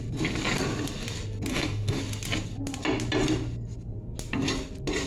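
Wooden spatula stirring whole spice seeds dry-roasting in a non-stick frying pan: a dry rattling scrape of seeds against the pan, with scattered sharp clicks and knocks and a short pause about three and a half seconds in. A low steady hum runs underneath.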